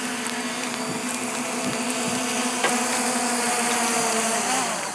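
Multirotor camera drone's propellers buzzing with a steady hum as it lands; the motors cut out near the end.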